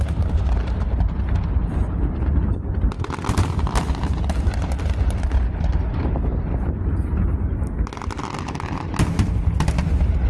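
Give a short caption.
Fireworks display.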